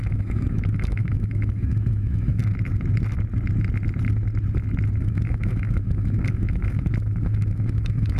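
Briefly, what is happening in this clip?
Mountain bike riding fast down a gravel forest trail: a steady low rumble of tyres and wind, with frequent small knocks and rattles as the bike goes over bumps.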